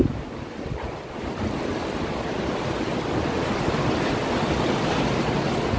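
Water sloshing and splashing in a plastic bucket as a plate is dipped and rinsed in it, over a steady rush of wind on the microphone.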